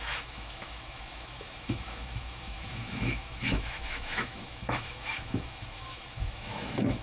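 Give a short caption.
Large kitchen knife chopping partly frozen chicken breast into cubes on a cutting board.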